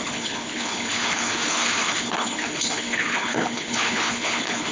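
Soaked corrugated cardboard being handled, pulled apart and laid into a plastic tub: faint wet rustling, with a few small clicks and taps in the middle.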